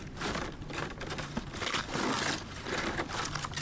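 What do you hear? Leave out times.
Large green palm fronds rustling and crackling as they are handled and bent, in irregular sharp swishes and snaps.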